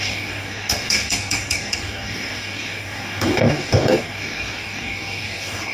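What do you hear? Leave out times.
A metal wire whisk clicks against a nonstick pan in a quick run of about seven taps while yogurt is whisked into paprika sauce.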